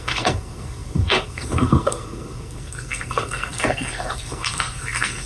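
Peach soda poured faintly from a plastic bottle into a glass of ice, with fine fizzing and crackling over the ice in the second half. Before it come a few soft clicks from handling the bottle and its cap, the sharpest about a second in.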